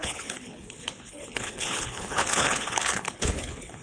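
A paper sandwich wrapper being crumpled and crushed by hand, crinkling most loudly in the middle, with a short dull thump about three and a half seconds in.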